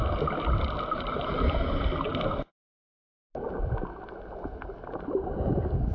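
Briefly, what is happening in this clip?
Muffled underwater sound picked up by a camera below the surface: a steady gurgling water rush with scattered low thumps.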